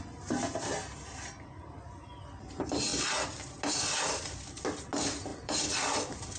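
Wooden spatula stirring potatoes through hot salt in a wok: a run of gritty scraping strokes, about two a second, starting about two and a half seconds in after a couple of faint knocks.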